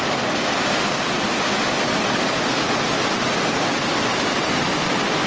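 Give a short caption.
Steady rush of falling water from a waterfall, an even unbroken noise.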